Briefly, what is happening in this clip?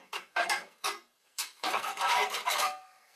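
Hand-tool work on a Tecumseh 8 HP small engine: a Phillips screwdriver turning out screws, with metal clicks, scrapes and rattles as a metal cover is worked loose.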